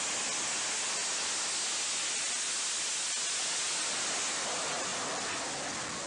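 Steady rushing jet noise from an AV-8B Harrier's Pegasus turbofan as the jet hovers, an even hiss-like roar with no distinct tones, easing slightly near the end.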